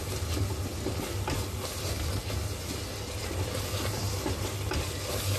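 Tomato and spice masala frying with a steady sizzle in a stainless steel pot while a silicone spatula stirs and scrapes it, a couple of scrapes standing out, over a steady low hum.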